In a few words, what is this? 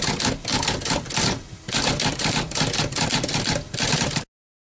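typewriter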